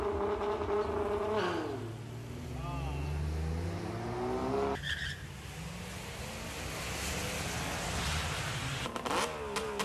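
Car engines running and revving at a drag-strip starting line. The engine pitch drops sharply under two seconds in, and about five seconds in the sound cuts abruptly to another engine running, which revs up and back down near the end.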